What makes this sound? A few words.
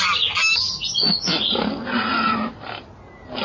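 goose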